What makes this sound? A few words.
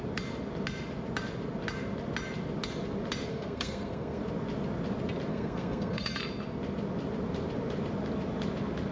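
hammer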